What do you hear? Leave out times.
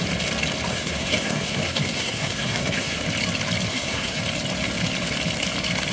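Water from a pond fountain splashing steadily into a small koi pond.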